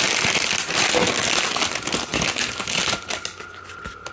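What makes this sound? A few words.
plastic packaging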